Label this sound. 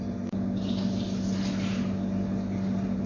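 hum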